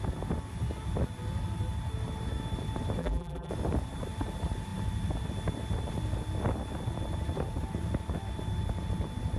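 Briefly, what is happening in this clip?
Moving train: a steady heavy low rumble with many scattered clicks and knocks, and a faint steady high whine.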